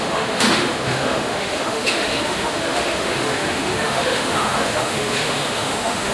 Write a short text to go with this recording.
Inside the shopping mall Limbecker Platz. The sound of people and cooking in the fast food department first floor. Im Einkaufszentrum Limbecker Platz. Der Klang von Menschen und diversen Fast Food Küchen in der Essensabteilung auf der ersten Etage. Projekt - Stadtklang//: Hörorte - topographic field recordings and social ambiences